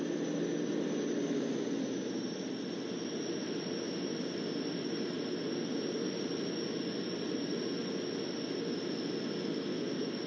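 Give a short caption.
Van's RV-12 light aircraft's Rotax 912 four-cylinder engine and propeller running steadily in flight, heard from inside the cockpit.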